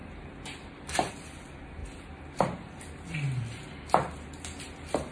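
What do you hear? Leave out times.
Stiletto-heeled boots treading on apple pieces on a tiled floor.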